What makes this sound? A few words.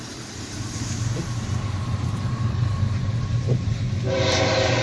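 train horn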